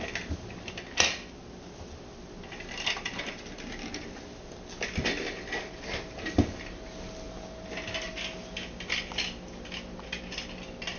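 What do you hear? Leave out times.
Small plastic toy car clattering and rattling on a hard vinyl floor in irregular bursts of quick clicks as a crawling baby pushes it along and knocks it down.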